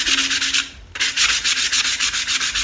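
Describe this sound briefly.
Sandpaper rubbing by hand on a painted glass jar: quick back-and-forth rasping strokes in several long bouts with short pauses between them, scuffing through the paint to distress it.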